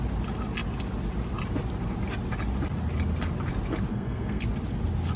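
A person chewing and biting fried chicken, with scattered small clicks from the mouth, over a steady low hum.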